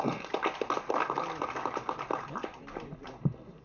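Audience applauding in scattered claps, thinning out and stopping about three and a half seconds in.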